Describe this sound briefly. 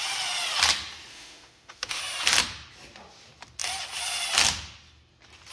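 Cordless impact tool running bolts into a combine's reverser gearbox cover.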